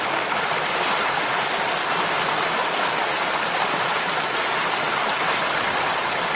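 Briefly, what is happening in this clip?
Shallow rocky stream spilling over a low cascade of stones into a pool: a steady, even splashing of running water.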